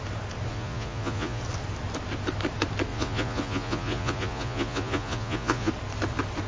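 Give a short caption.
Guinea pig chewing dry hay.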